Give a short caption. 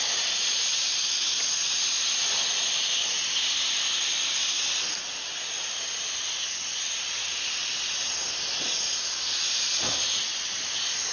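Compressed-air hiss of an HVLP gravity-feed spray gun with a 1.3 mm tip, trigger held at about 15 PSI while spraying 2K primer.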